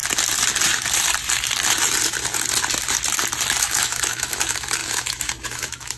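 Clear plastic bags of diamond-painting drills crinkling and rustling as they are handled, in irregular crackles that ease off a little near the end.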